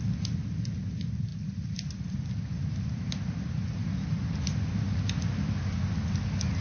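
Rain and fireplace ambience: a steady low rumble under irregular sharp crackles and pops of a wood fire.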